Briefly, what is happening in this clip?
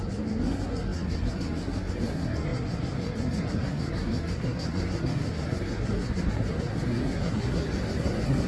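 Cicadas singing, a high, rapidly pulsing buzz, over a steady low outdoor rumble.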